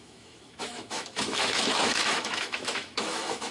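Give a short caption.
Desktop printer printing.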